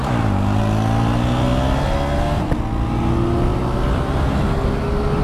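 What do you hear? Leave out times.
A Bajaj Pulsar NS125's single-cylinder engine accelerating hard from a standing start alongside.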